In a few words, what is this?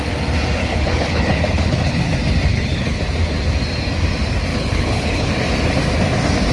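freight train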